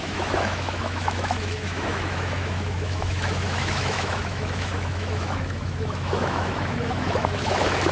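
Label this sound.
ocean waves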